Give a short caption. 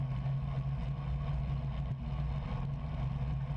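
Steady wind rush and tyre noise of a road bicycle at racing speed.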